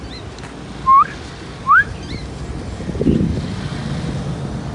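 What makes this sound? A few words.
whistle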